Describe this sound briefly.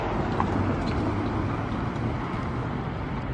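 Steady city street ambience: the continuous rumble of road traffic.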